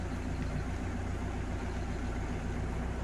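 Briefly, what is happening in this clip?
Safari vehicle's engine idling steadily, a low continuous hum.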